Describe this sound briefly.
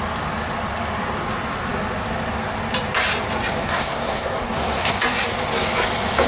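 Ramly burger patty frying on a flat round iron griddle, sizzling steadily.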